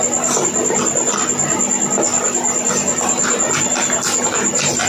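Eating sounds of rice and curry eaten by hand: soft wet chewing and lip smacks, with fingers mixing rice and kadhi on the plate, making small irregular clicks several times a second. A steady high-pitched whine runs underneath.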